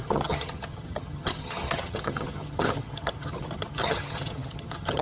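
Hand screwdriver driving a small pointed screw into plastic, heard as faint scattered clicks, creaks and scrapes of the screw biting in and hands working against the plastic.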